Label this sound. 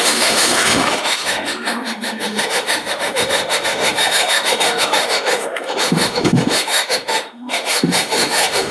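hacksaw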